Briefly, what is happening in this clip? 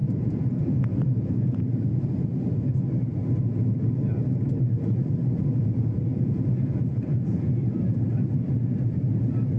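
Steady low rumble of an Airbus A330-300 airliner's engines and airflow heard from inside the passenger cabin on final approach.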